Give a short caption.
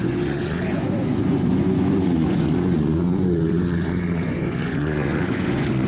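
230cc single-cylinder four-stroke dirt bike engines racing, revving up and down as the riders accelerate and shift, their pitch rising and falling.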